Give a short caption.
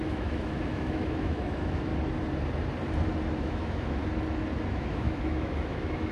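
Bus engine running steadily with a low rumble.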